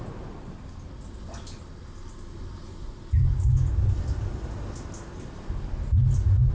Stalos, Crete, in a concrete tube
some tube coming to the beach...you can hear the main street of the town through it